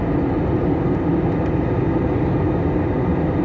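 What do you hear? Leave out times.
Steady cabin noise of an airliner in flight, heard inside the cabin: a constant roar of the engines and airflow, unchanging throughout.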